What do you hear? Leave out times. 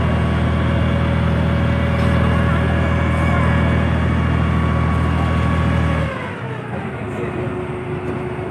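A heavy engine running with a deep, steady hum.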